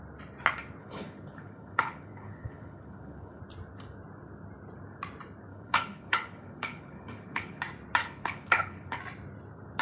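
Spoon clicking and scraping against a plastic bowl as food is scooped: a few sharp taps early, then a quick run of taps in the middle, and one more near the end.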